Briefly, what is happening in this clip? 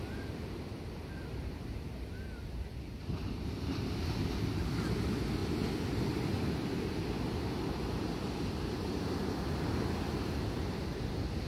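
Ocean surf breaking and washing up the beach, swelling louder and easing off several times as waves come in, with wind rumbling on the microphone.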